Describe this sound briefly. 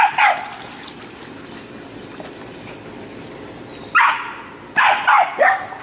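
Dogs barking in short sharp barks.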